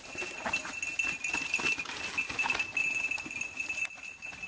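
Mountain bike rolling down a rough dirt trail, rattling and clattering as it bumps over roots and stones, over a steady high-pitched hum.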